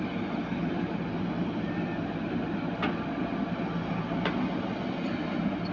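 JCB 3DX backhoe loader's diesel engine running steadily under load as the backhoe digs soil, lifts the bucket and swings it. Two sharp clicks, about two and a half and four seconds in.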